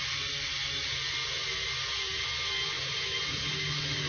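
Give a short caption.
Plastic K'nex mechanism running: a K'nex motor turning gears and a chain drive, giving a steady whir with a wavering whine and plastic rattle.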